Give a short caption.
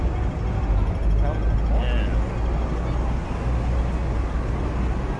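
Busy city street ambience: a steady rumble of traffic mixed with the voices of passing pedestrians.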